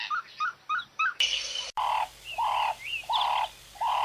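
Birds calling: a quick series of short repeated notes, then, about one and a half seconds in, louder and longer notes take over. These come about four times, each about half a second long and roughly two-thirds of a second apart, with higher chirps over them.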